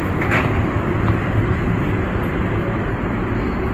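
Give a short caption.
Steady low machinery rumble inside an airport jet bridge.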